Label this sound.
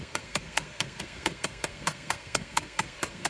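glass screen protector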